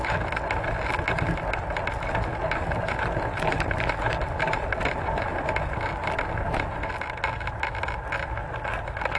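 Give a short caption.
Snowmobile running steadily while driving over packed snow, with a constant clattering rattle from the machine and its load.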